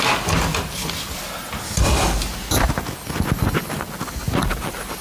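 Handling noise from a microphone on a lectern stand being taken hold of and adjusted: a run of irregular knocks, bumps and rubbing, with several sharp knocks among them.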